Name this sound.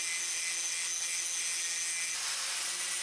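angle grinder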